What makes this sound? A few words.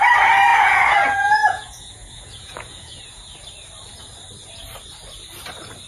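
rooster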